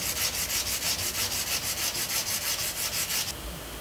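Hand nail file rasping quickly back and forth across a hardened gel nail, about seven strokes a second, shaping the tip of an extra-long stiletto nail. The strokes stop about three and a half seconds in.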